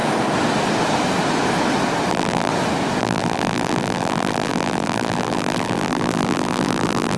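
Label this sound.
river rapids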